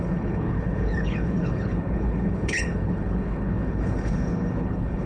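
Lovebirds calling: a quick run of soft chirps falling in pitch about a second in, then a single sharp squeak about two and a half seconds in, over a steady low hum.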